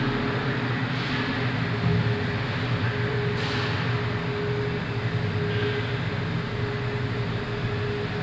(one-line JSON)
{"title": "Stadtkern, Essen, Deutschland - essen, forum for art & architecture, exhibition", "date": "2014-06-17 15:30:00", "description": "Inside the ground floor exhibition hall of the forum for art and architecture during the intermedia sound art exhibition Stadtklang//: Hörorte. Excerpt of the sound of the multi-channel composition with sound spaces of the city Essen.\nProjekt - Klangpromenade Essen - topographic field recordings and social ambience", "latitude": "51.46", "longitude": "7.01", "altitude": "81", "timezone": "Europe/Berlin"}